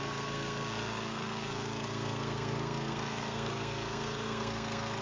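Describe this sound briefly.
Kawasaki FC420V 14 hp single-cylinder engine on a Scag walk-behind mower being started: a couple of short strokes.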